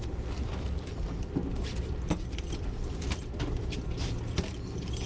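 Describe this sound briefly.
A bluefish flopping on the wet boat deck, its body slapping and knocking irregularly, over a steady low rumble.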